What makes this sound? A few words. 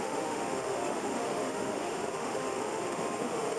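rumbling noise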